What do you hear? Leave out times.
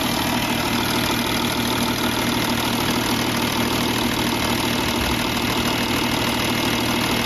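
Audi TDI diesel engine idling steadily with the bonnet open.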